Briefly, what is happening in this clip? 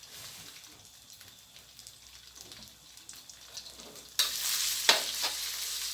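Red curry paste and chopped garlic frying in oil in a wok.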